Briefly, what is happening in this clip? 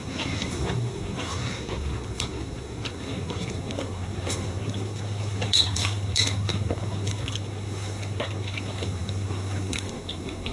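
Close-miked chewing of a bite of shrimp bacon cheeseburger, soft and faint, with small wet clicks of the mouth.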